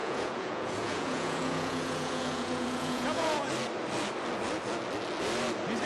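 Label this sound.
motor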